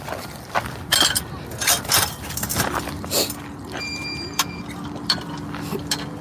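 Footsteps crunching on gravel in a few irregular, sharp steps, the loudest about a second and a half and one and a half seconds in, with a faint steady hum underneath through the middle.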